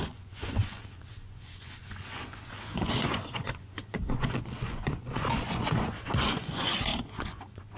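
Handling noise of small plastic toy trains: a brief rustle at the start, then a run of light clicks and scrapes as the toys are picked up and set down on the play mat.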